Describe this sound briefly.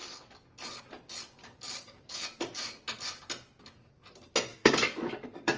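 Hand ratchet and socket clicking in short bunches of strokes as the steering support mounting bolts are loosened and unthreaded, with light metal clinks.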